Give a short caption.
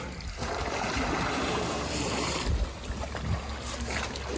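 Water trickling and splashing as elephants suck it up in their trunks and pour it into their mouths, coming in several rushes.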